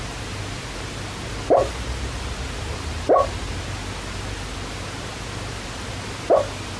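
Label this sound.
dog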